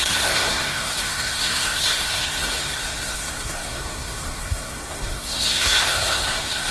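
Peyek batter of rice flour and peanuts sizzling in hot cooking oil in a wok: a steady frying hiss that flares up as the batter hits the oil and swells again about five seconds in. A short sharp tap near the end.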